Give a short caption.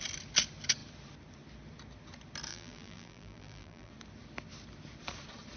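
Metal straight pins clinking and jangling as they are handled while pinning binding onto flannel.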